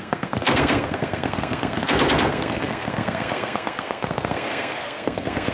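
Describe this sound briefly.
Several machine guns firing bursts of fully automatic fire, overlapping one another.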